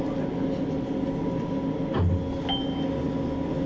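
Inside a tram standing at a stop: a steady hum from its onboard equipment. There is a click right at the start, a low thump about two seconds in, and a short high beep just after.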